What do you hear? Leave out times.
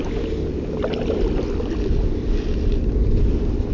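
Wind rumbling on an action camera's microphone aboard a kayak, a steady low buffeting with faint lapping water and small clicks over it.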